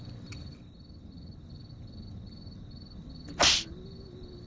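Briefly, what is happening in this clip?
A cricket trilling steadily in rapid, even pulses.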